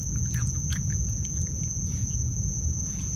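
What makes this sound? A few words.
cricket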